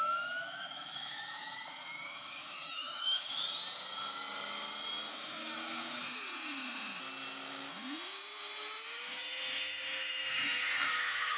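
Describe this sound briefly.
Align T-Rex 550E electric RC helicopter spooling up.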